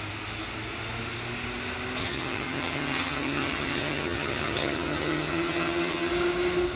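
MP73 rubber-tyred metro train accelerating, its motor whine rising steadily in pitch over running noise, with a few light clicks in the middle.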